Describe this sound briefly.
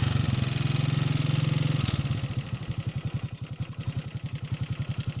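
A vehicle's engine and tyre noise while driving along a paved road.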